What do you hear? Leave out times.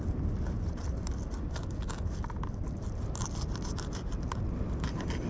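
Knife scraping and cutting a small fish on a plastic cutting board to make bait strips.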